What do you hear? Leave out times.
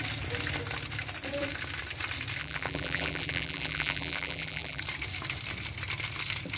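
Noodle-wrapped pork balls deep-frying in a wok of hot oil.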